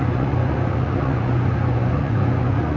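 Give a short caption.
A steady low hum with a light hiss, unchanging throughout: room background noise from a running appliance such as a fan or air conditioner.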